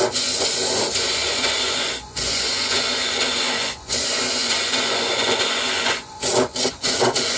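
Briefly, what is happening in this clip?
Bowl gouge cutting the face of a spinning spalted maple and mahogany bowl blank on a wood lathe: a steady hissing shear of wood, broken by short pauses each time the tool comes off the cut.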